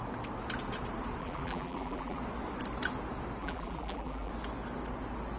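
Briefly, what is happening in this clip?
Small metal engine parts clicking and clinking as they are handled at a motorcycle crankcase.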